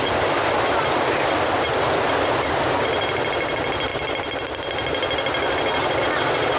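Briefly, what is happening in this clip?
Busy city street crowd chattering, with a pedestrian crossing signal's rapid ticking cutting through.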